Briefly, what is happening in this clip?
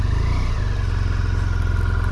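BMW F800GT's parallel-twin engine running at low revs.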